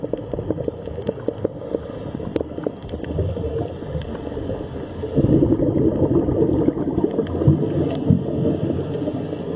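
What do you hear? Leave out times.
Underwater ambience from a diving camera: a dense, muffled gurgling and bubbling water noise with a few sharp clicks.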